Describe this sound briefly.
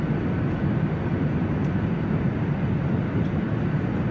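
Boeing 737 airliner cabin noise in flight: a steady, even low rush of engine and airflow noise, with a faint constant whine above it.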